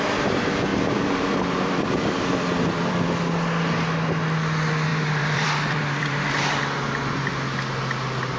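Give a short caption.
Renault Mégane RS engine and exhaust heard from inside the cabin while driving.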